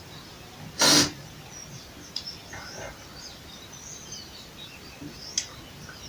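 A man's single short, sharp breath forced out about half a second in, while he swallows a long cloth strip in vastra dhauti, the yogic cloth-swallowing cleanse. A few faint small clicks follow.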